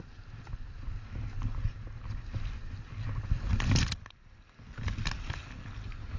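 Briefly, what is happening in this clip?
Rushing floodwater around an inflatable kayak running small rapids, with a steady low rumble of wind and water on the microphone. Several loud splashes of water hit the boat.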